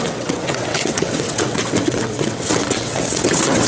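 Wrestling shoes scuffing and tapping irregularly on a foam wrestling mat as wrestlers move in stance and shoot in for a takedown.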